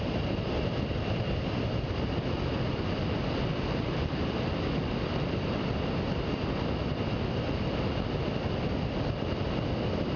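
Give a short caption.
2007 Shelby GT500 driving at a steady pace on track: a constant, loud mix of engine, tyre and wind noise with no shifts, revving or other changes.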